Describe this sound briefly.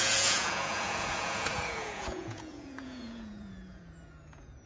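Dyson upright vacuum cleaner running over a rug.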